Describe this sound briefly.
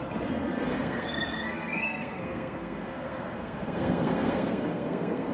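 Freight train of tank wagons rolling past, its wheels rumbling on the rails with short, high, thin squeals from the wheels.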